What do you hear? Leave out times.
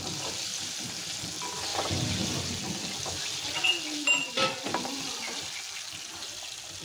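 Battered chicken drumsticks sizzling steadily in hot oil in a pan.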